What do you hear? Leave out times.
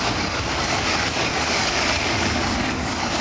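An Airbus A320-200's CFM56 jet engines running at takeoff thrust as the airliner rolls down the runway and climbs away: a steady, loud roar with a faint high whine through it.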